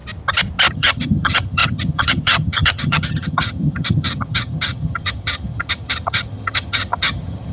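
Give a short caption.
Red-legged partridge calling.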